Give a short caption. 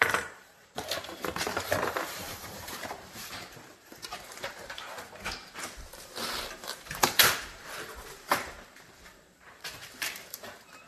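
Cardboard box and packaging inserts being handled and pulled apart: rustling and scraping with a string of irregular knocks and thumps.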